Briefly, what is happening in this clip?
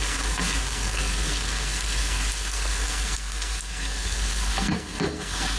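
A paratha frying with a steady sizzle in a nonstick frying pan. A silicone spatula, pressing and moving the bread against the pan, makes clusters of sharp taps and scrapes.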